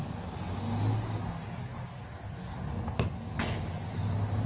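Steady low rumble of a motor vehicle engine running. Two sharp knocks come close together a little under three and a half seconds in: a soccer ball being kicked and striking.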